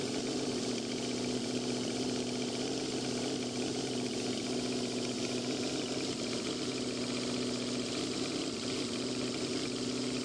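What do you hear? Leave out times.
Miniature scale-model Ford 302 V8 engine running steadily at idle just after being started.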